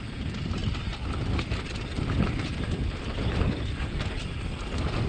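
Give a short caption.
Wind buffeting the action camera's microphone on a fast mountain-bike descent, with the tyres rolling on a dirt trail and the bike rattling over bumps in a run of short clicks.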